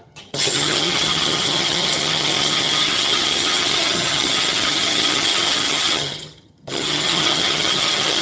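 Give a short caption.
Bullet-style personal blender running in three bursts.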